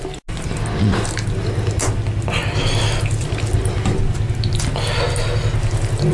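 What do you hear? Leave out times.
Close-miked wet eating sounds: chewing and lip smacking, and fingers squishing rice into oily mutton curry, a string of small sharp clicks and squelches.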